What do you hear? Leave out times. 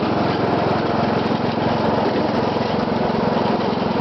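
Riding lawn mower's 12.5 hp Briggs & Stratton single-cylinder engine running steadily and loudly while the mower is driven along.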